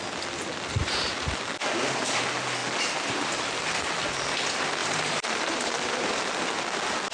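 Steady rain falling on umbrellas and wet cobblestone paving.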